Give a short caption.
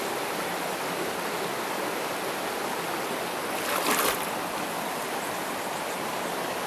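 Steady rush of river water flowing over the rocks of a waterfall stream.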